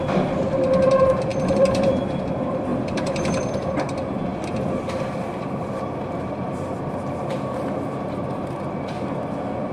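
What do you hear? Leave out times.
Barcelona Metro Line 10 train at its terminus.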